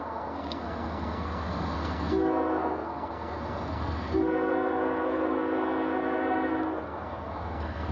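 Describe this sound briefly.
An approaching freight locomotive's air horn blows the grade-crossing signal.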